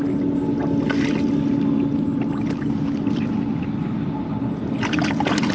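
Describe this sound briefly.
Hands splashing and sloshing in shallow muddy water while feeling for catfish.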